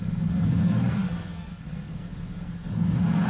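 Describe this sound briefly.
Mercedes-AMG GT S's 4.0-litre twin-turbo V8 idling in Park, heard from inside the cabin.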